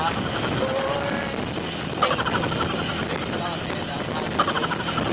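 Steady low rumble of a moving vehicle heard from inside the cabin, with people talking and laughing over it.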